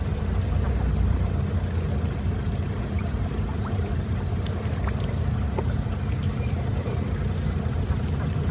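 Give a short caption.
A steady low mechanical hum, like an engine or motor running without change, with a few faint ticks scattered through it.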